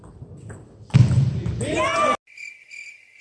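A table tennis ball clicks off bats and table in a few quick strokes. Then comes a loud stretch with a shout, the loudest part, which cuts off abruptly into a high, even chirping at about four chirps a second with nothing beneath it.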